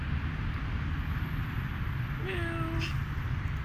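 A cat meows once, a short call about two and a half seconds in, over a steady low rumble.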